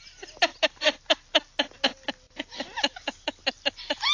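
A person laughing hard in a quick, even string of short "ha" sounds, about five a second, each dropping in pitch, ending in a high squeal that rises and falls.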